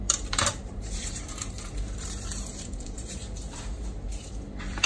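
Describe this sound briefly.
A chef's knife and an onion being put down and handled on a plastic cutting board and stone countertop: light clatters and knocks.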